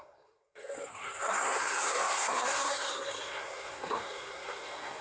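Oyster sauce sizzling in hot oil with frying garlic and shallots in a nonstick wok, stirred with a silicone spatula. The sizzle starts abruptly about half a second in, is loudest soon after, then settles to a softer hiss.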